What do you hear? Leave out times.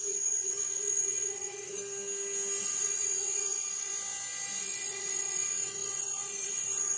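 Probotix CNC router spindle running steadily at high speed with a high-pitched whine as its water-cooled bit trims a carbon fiber part.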